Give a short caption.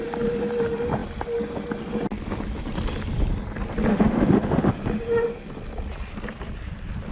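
Mountain bike ride heard from an action camera: constant wind buffeting the microphone over the rumble of tyres on a dirt trail. Scattered knocks and rattles come from the bike going over the rough ground.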